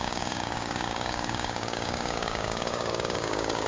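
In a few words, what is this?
pole saw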